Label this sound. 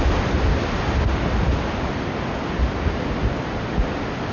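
ocean waves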